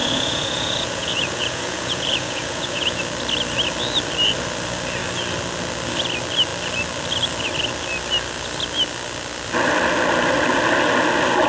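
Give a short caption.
Birds chirping in many short, high calls over a faint natural background.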